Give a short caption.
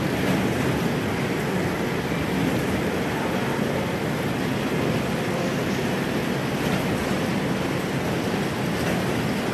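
Schrauwen bare-root tree grading machine running: a steady mechanical rumble and rattle from its conveyor and tree grippers, with a few sharp clicks.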